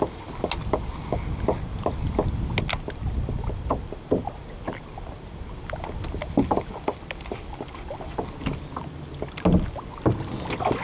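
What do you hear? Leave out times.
Small kayak on a lake: water lapping and slapping against the plastic hull, with many scattered clicks and knocks from handling the boat and a baitcasting rod and reel.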